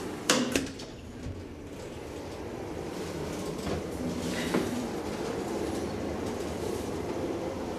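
1986 DEVE hydraulic elevator in motion: two sharp clunks about half a second in, then a steady low rumble of the travelling car that slowly grows louder, with a single knock near the middle.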